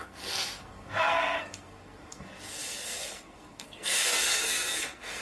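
A man breathing hard and gasping from the shock of sitting in cold bath water: about four sharp, rushing breaths, the last a longer one about three and a half seconds in.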